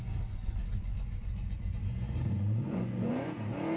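A vehicle engine running with a steady deep rumble, then revved up and down a few times in the last second and a half.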